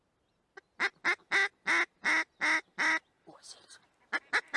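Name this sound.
duck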